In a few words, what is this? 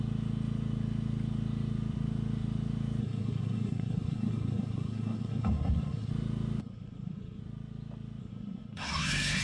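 circular saw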